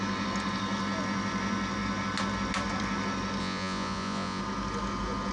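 Small electric screw oil press running steadily while pressing flaxseed, a constant mechanical hum. Two sharp clicks about half a second apart come near the middle.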